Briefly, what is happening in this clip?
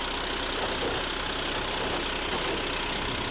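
Iveco Acco garbage truck's diesel engine idling steadily at close range.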